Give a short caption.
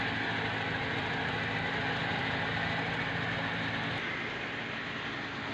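Tractor-driven crop thresher running steadily, the tractor's engine and the threshing machinery making a continuous mechanical drone.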